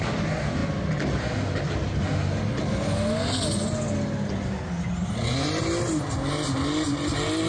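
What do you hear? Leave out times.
Drift car engine revving up and down as the car slides.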